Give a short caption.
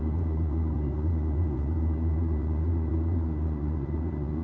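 Cabin noise of a Boeing 737-900ER climbing after takeoff, from a window seat by the wing: a steady, loud low rumble from the CFM56-7B engines and airflow, with a thin steady whine above it.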